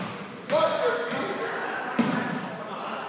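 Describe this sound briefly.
Youth basketball game in a gymnasium: a basketball bouncing on the hardwood floor, sneakers squeaking in short high chirps, and players and spectators shouting, all echoing in the large hall.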